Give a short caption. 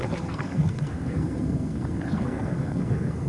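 Underwater ambience: a low, steady rumble of water.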